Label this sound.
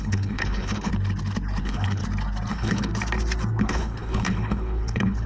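ratchet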